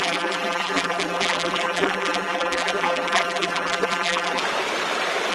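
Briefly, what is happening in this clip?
Shallow rocky stream flowing over stones in small riffles, a steady rushing of water.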